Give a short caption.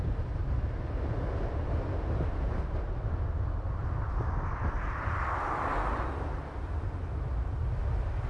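Wind buffeting the microphone over the low rumble of a car on the road.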